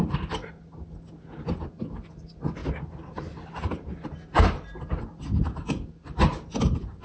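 Pliers working stiff copper house wiring back into a wall switch box: scattered scrapes and clicks, with one sharp knock about four and a half seconds in.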